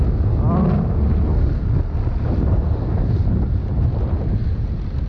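Heavy wind buffeting on the microphone over the low, steady drone of an Aprilia SR 150 scooter's single-cylinder engine and tyres on the road while riding.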